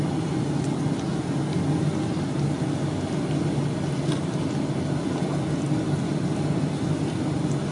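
A steady low hum that holds at one level throughout, with a few faint clicks over it.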